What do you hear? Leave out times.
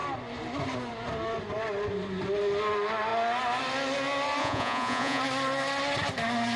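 Peugeot 207 S2000 rally car's naturally aspirated four-cylinder engine at high revs.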